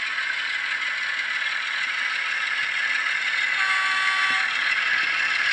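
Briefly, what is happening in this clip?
Model Class 11 diesel shunter running with an ESU LokSound decoder playing a Class 08 engine sound through its small speaker, mixed with the rattle and clatter of its wheels and a rake of model wagons on the track.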